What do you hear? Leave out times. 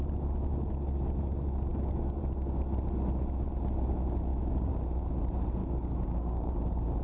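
A 2005 Dodge Neon SRT-4's turbocharged 2.4-litre four-cylinder, heard through its side-exit exhaust while driving.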